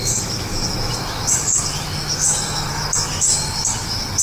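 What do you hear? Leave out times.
Outdoor dusk ambience of insects and birds.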